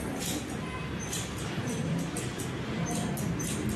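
Hairdressing scissors snipping through a section of wet hair: a run of faint, short, irregular snips.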